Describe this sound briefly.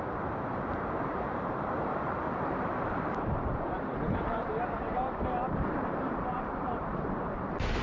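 Whitewater rapid rushing and splashing around a kayak, close on the boat's camera microphone, with paddle strokes in the water; the rushing turns brighter and duller abruptly several times.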